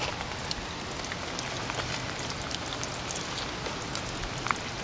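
Steady rain, with many scattered drops ticking.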